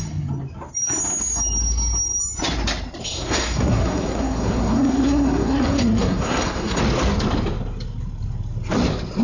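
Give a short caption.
Mack LE garbage truck with an Amrep automated side loader working a cart.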